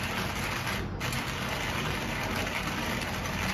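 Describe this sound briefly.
Hand-cranked coffee grinder grinding coffee beans.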